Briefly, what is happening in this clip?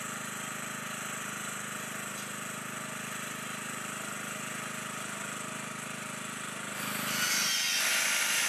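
Machinery running steadily.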